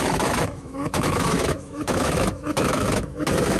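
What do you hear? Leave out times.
Toyota Supra MK4's 2JZ inline-six running on a rolling anti-lag tune, loud and rough through its single large exhaust.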